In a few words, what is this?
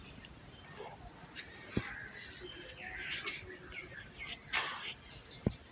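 insects and birds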